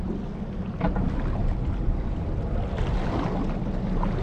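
Wind buffeting the microphone and sea water washing against a boat's hull, a steady rushing noise that gets a little louder about a second in.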